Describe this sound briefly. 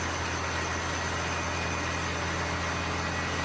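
Industrial crusher machine running.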